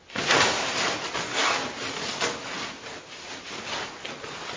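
Rustling of a white plastic packing sheet as it is pulled off and handled, a dense run of scratchy rustles starting just after the start and easing off toward the end.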